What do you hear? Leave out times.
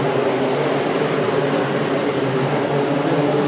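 Small quadcopter's electric motors and propellers buzzing steadily as it hovers, the pitch wavering slightly.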